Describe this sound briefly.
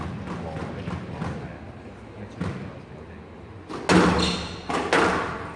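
Squash rally: the ball smacked by racquets and hitting the court walls.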